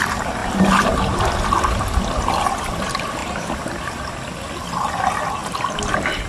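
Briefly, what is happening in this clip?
Water poured from a plastic bucket into the filler opening of a metal knapsack sprayer tank: a faint trickling and splashing as the tank fills.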